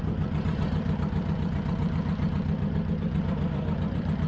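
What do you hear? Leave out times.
Fishing boat's engine idling steadily, with a fast, even pulse.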